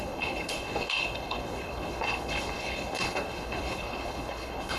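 Kitchen knife clicking and tapping against a plastic cutting board and bone while a deer's front shoulder joint is cut apart: a few short, sharp clicks, the loudest about a second in and another just after three seconds.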